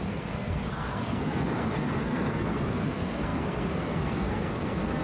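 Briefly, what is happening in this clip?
Waterfall: falling water rushing in a steady, even noise.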